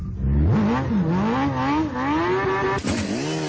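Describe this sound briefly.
A motorcycle-engine revving sound whose pitch climbs and drops several times like gear changes.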